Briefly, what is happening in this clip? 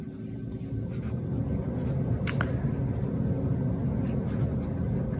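Fountain pen with an extra-fine steel nib writing on a legal-pad sheet.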